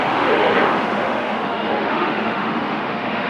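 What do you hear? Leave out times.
Jet noise from a Dassault Falcon 2000S business jet's twin turbofan engines.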